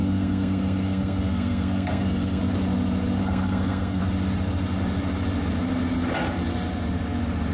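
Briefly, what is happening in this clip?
Caterpillar 320D hydraulic excavator's diesel engine running steadily under load while it digs soil and loads it into a dump truck, with a few sharp knocks.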